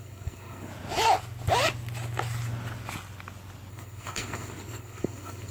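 Zipper on the back pocket of a gold envelope-style purse pulled open in two quick strokes about a second in, followed by a few light clicks and handling sounds as the purse is worked open.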